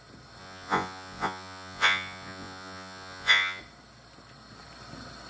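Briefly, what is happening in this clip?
Metal ladle clinking against a ceramic plate as vegetables are pushed off it into a pot.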